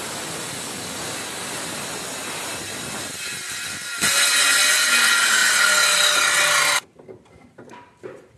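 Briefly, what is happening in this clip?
Makter electric circular saw running and cutting wood.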